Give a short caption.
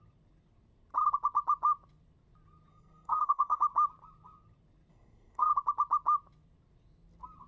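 Zebra dove (perkutut) calling in bursts of quick, staccato notes.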